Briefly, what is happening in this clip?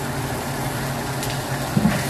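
Spice-rubbed salmon fillets and chopped garlic sizzling in oil in a nonstick frying pan, a steady hiss throughout, with a few light clicks along the way.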